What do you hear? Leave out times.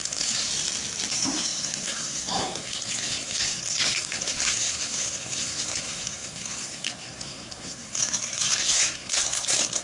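A small plastic bag crinkling as it is squeezed and shaken to sprinkle loose rhinestones onto a plastic-film sheet, with the light clicking of scattering stones.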